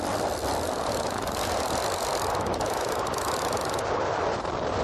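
Boat outboard motor running steadily while trolling, mixed with wind and choppy waves.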